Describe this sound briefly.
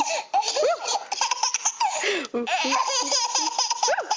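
Two babies laughing hard together, one burst of giggles and squeals after another.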